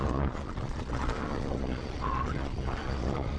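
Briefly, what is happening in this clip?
Mountain bike riding fast over a dry dirt trail: steady wind buffeting on the camera's microphone with tyres rolling over the dirt, and frequent short rattles and knocks as the bike goes over bumps.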